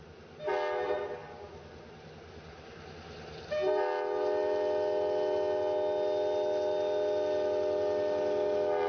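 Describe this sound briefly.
GP38 diesel locomotives' air horn blowing a short blast.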